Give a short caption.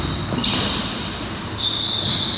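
Pickup basketball game on a hardwood gym floor: a basketball bouncing and thudding, with short high sneaker squeaks. Everything echoes in the big hall, and players call out indistinctly.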